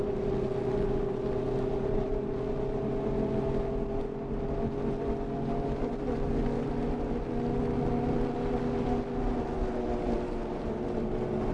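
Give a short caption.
Ski-Doo Renegade Enduro 900 ACE Turbo snowmobile's three-cylinder turbocharged engine running steadily at trail-riding speed.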